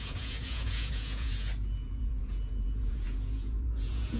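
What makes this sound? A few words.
whetstone on sandpaper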